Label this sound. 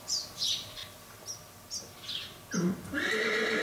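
mule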